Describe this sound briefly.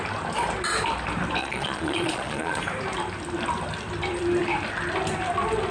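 A metal spoon stirring a thick beef and potato curry in a steel pan.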